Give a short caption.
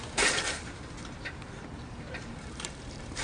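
Schwinn Meridian tricycle rolling over a concrete sidewalk: scattered light clicks from the bike.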